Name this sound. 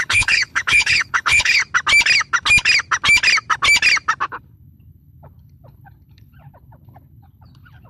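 grey francolin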